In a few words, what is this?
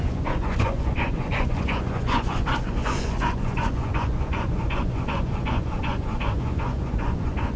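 dog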